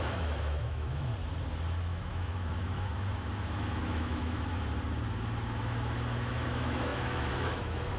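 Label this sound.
truck engine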